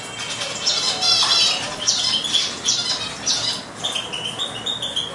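Eurasian siskins twittering in a cage: a run of short, high chirps and quick trills, with a brief flutter of wings.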